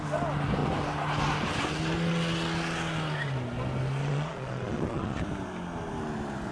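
A 1990 Ford Pony driving up the street toward the listener, its engine note rising a little, then falling in pitch from about three and a half seconds in as it slows, over road and tyre noise.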